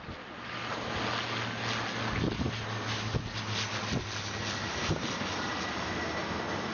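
Jet airliner passing with a steady engine rumble and a thin whine that comes in about four and a half seconds in, while several distant firework shells burst as sharp bangs.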